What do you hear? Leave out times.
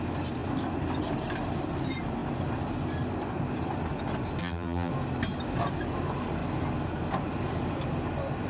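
Hyundai R290 crawler excavator's diesel engine running steadily under load as its bucket digs into a rocky hillside, with scattered sharp knocks and scrapes of rock against the steel bucket.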